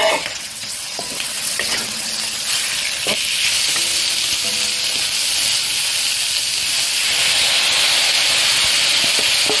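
Vegetables sizzling in hot oil in a wok while a wooden spatula stirs them. The sizzle grows louder about two and a half to three and a half seconds in. A few short knocks of the spatula against the wok come near the start, in the middle and near the end.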